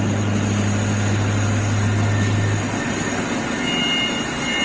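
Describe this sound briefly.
Vertical CNC wheel-repair lathe machining a spinning alloy wheel: a steady running and cutting noise with faint high whining tones.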